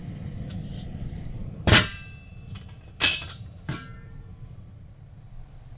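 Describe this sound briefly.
Metal clanks and knocks of cast-iron stove-top ring lids and a cast-iron kazan being handled on a wood-fired stove.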